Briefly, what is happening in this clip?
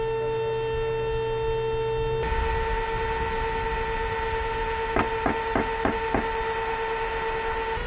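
Distant bursts of fire from a Bradley fighting vehicle's 25 mm chain gun.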